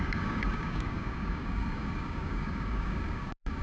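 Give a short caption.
Wind buffeting the microphone of a camera hung from a kite line: a steady low rumble.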